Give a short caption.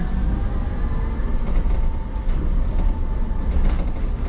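Electric double-decker bus (Optare MetroDecker EV) driving, heard from inside: a heavy low road rumble under the traction motor's whine, which rises in pitch as the bus pulls away and sinks again as it slows.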